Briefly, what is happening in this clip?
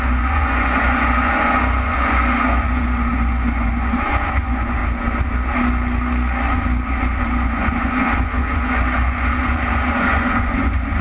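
Jet boat engine running at speed, with the rush of water spray and wake.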